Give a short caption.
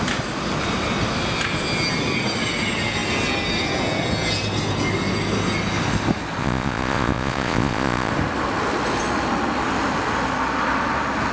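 Steady city street noise: road traffic running continuously.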